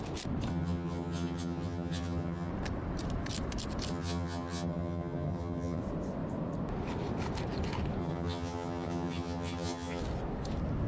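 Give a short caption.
A knife scraping and cutting a fish laid on a coral rock: scattered scrapes and clicks.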